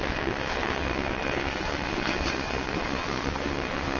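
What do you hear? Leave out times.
Steady rush of fountain water splashing into a shallow pool.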